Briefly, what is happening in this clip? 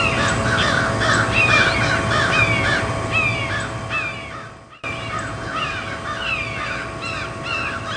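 A dense chorus of wild birds calling, with crows cawing: many short, overlapping calls over a faint steady hum.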